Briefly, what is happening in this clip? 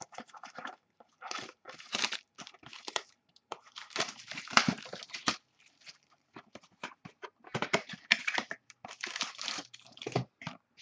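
Crinkling and tearing of a trading-card pack's shiny wrapper as it is opened by hand, along with rustling as the pack and its cardboard box are handled.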